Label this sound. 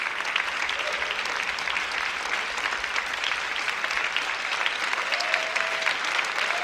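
audience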